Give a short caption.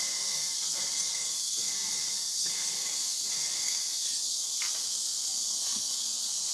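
A loud, steady high-pitched hiss.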